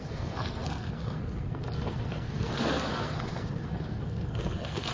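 Water lapping and splashing at a rocky riverbank as a hooked longnose gar is reeled in to the shore, with a louder rush of splashing about three seconds in over a steady low rumble.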